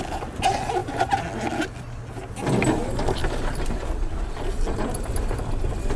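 Golf cart driving over grass: a steady low hum from the cart, growing louder and rougher about halfway in, with rattling and knocks from the cart body and loose gear over the bumps.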